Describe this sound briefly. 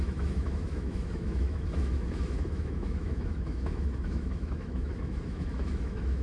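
Diesel freight locomotives rolling along the track, heard from inside a car keeping pace beside them: a steady low rumble of engines and wheels mixed with the car's own road noise.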